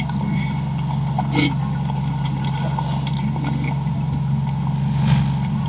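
Steady low hum of room tone with faint scattered clicks and rustles of people handling and eating flatbread.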